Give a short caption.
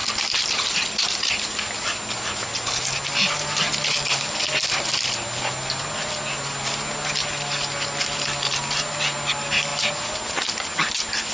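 Two-month-old Jagdterrier puppies whimpering and whining in wavering, drawn-out cries, several times, over frequent small clicks and scuffles.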